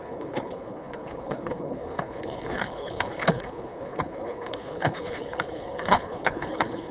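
Boat's starter clicking over and over at an irregular pace without cranking the OMC V6 sterndrive engine, which probably needs a fresh battery.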